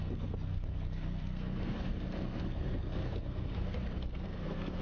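Boat engine idling, a steady low hum, with wind and water noise over it.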